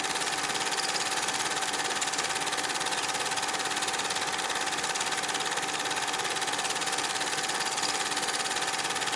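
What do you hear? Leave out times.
Super 8 film projector running.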